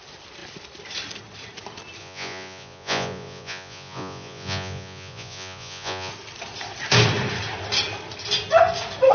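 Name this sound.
sheep yard gates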